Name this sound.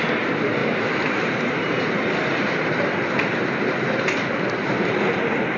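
traffic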